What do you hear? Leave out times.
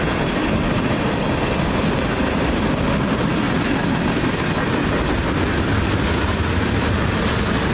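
Freight train's tank cars and covered hoppers rolling past at close range: a steady rumble of steel wheels on rail.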